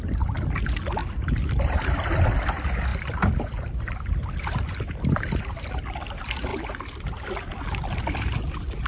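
Water lapping and trickling against a canoe's hull, with a low wind rumble on the microphone and a few small ticks and knocks scattered through.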